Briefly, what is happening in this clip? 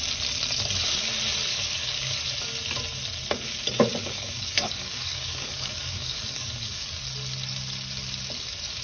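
Chopped garlic frying in oil in an aluminium wok, sizzling steadily, while a metal spatula stirs and scrapes it with frequent sharp clinks against the pan.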